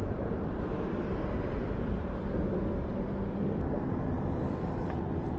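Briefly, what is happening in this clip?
Road traffic passing on a bridge.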